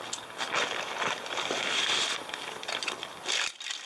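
Rustling and crinkling of lightweight backpack fabric and a stuff sack as hands rummage inside the pack and pull the sack out. A sharp click comes near the end.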